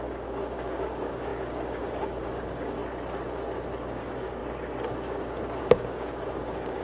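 Steady trickling of water from a hang-on-back aquarium filter's outflow falling into the tank, with one sharp click about six seconds in.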